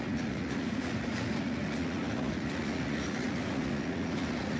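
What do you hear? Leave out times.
A long freight train of Eas open goods wagons rolls steadily past: a continuous rumble of steel wheels on the rails, with a rapid clickety-clack as the wheelsets pass over rail joints.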